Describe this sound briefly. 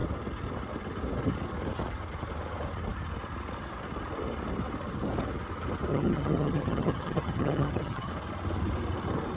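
Motor vehicle driving along a rough dirt road: continuous engine rumble and ride noise.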